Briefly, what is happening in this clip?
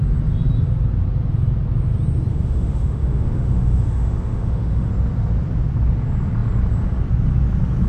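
Steady low outdoor rumble with the faint hum of an electric Ugly Stick RC model plane flying overhead.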